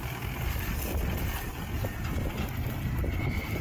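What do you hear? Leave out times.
2003 Ford F-250 pickup's engine running.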